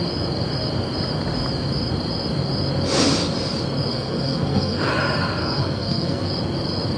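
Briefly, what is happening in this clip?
Crickets chirring steadily, a faint high-pitched trill that pulses rapidly.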